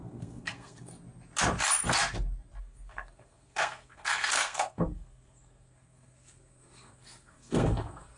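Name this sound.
rifle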